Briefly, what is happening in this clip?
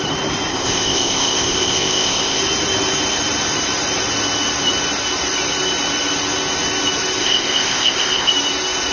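Cordless drill boring into a steel bar, running steadily under load with a high-pitched squealing whine.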